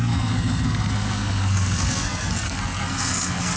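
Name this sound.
truck engine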